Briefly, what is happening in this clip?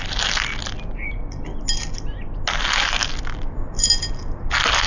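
Small pieces of cocoa butter and shea butter dropped by spoon and by hand into a heat-proof vessel: an irregular series of clinks and short rattles, a few of them longer as a handful goes in.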